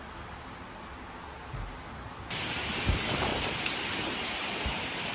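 Heavy thunderstorm rain and wind. The downpour noise steps up suddenly about two and a half seconds in to a much louder, denser roar, with several deep thumps scattered through it.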